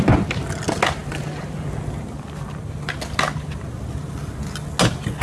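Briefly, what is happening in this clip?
Stunt scooter wheels rolling over skatepark asphalt.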